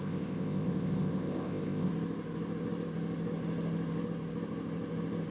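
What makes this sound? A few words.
motorcycle engine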